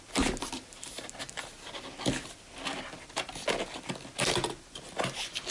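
Cardboard lava lamp box being opened by hand and its paper insert pulled out: scattered rustling and light clicks of card, with one sharp snap about four and a half seconds in.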